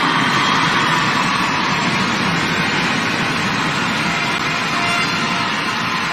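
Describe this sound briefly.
Large arena crowd applauding, a steady even wash of sound that holds at the same level throughout.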